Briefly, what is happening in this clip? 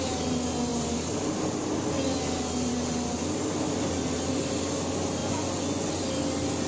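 JCB JS205 excavator's diesel engine running steadily on its first running test after being submerged in peat.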